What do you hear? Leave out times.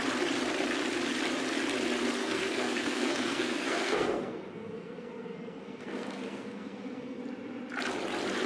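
Homemade 24 V washing machine running.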